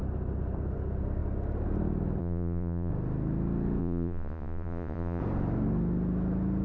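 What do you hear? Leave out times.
Buell XB12X Ulysses motorcycle's air-cooled V-twin running on the road as the rider rides along.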